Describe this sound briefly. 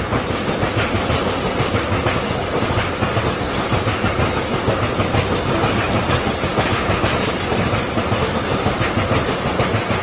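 Container freight train wagons rolling past.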